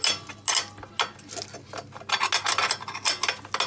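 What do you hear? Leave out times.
Hand tools and metal fittings clicking and clinking in irregular clusters as the bolt holding a 125 cc ATV's chain guard is tightened.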